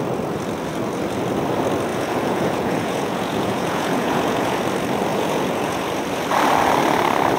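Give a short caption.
Propeller engine of a small single-engine taildragger running as the plane taxis.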